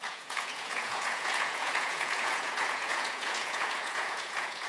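Audience applauding: a few scattered claps at first, quickly swelling into full applause that eases off near the end.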